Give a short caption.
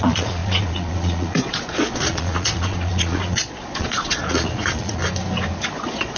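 A person eating spicy braised fish close to the microphone: wet mouth smacks, slurps and chewing, many sharp clicks in quick succession. A low steady hum comes and goes in stretches underneath.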